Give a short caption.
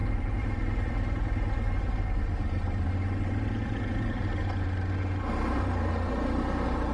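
ATV engine running steadily while it is ridden along a dirt trail.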